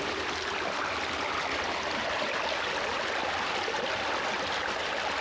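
Creek water flowing, a steady rush of running water.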